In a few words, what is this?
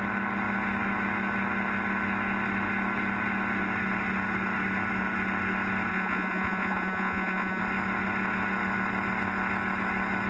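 drone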